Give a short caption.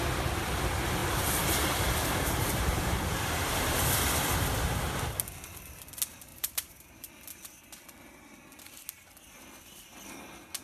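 Flamethrower with a backpack fuel tank firing a long jet of flame, a steady loud rush.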